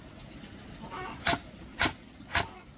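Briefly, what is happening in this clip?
Chopping with a blade.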